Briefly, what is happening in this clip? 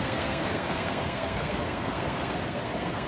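Rushing water, a steady, even rush that grows slowly louder, as if it is being approached.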